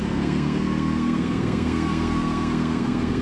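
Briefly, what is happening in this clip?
Go-kart engine heard from on board, pulling through a run of laps. The revs repeatedly rise on the straights and drop back for the corners.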